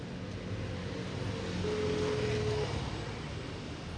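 Street traffic with a car passing, swelling midway and then fading. About two seconds in, one second-long ringback tone sounds from a phone's speaker as an outgoing call rings.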